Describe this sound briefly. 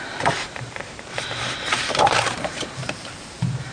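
Packaging being handled: scattered light rustles and clicks of paper and plastic wrap.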